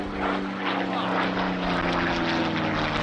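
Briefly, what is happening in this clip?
Supermarine Spitfire's piston engine and propeller running hard as the fighter flies past.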